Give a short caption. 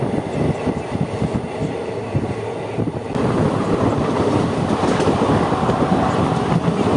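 Passenger train coach running along the track, heard from its open doorway.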